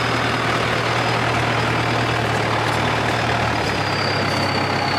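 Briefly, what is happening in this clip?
Engine-driven sprayer running steadily throughout.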